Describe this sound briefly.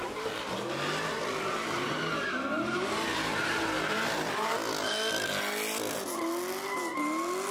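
A car doing donuts.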